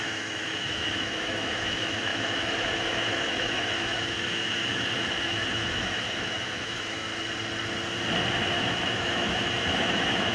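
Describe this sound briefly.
Suzuki GSR750's inline-four engine running on the move, its note climbing slowly and steadily, under a constant rush of wind noise.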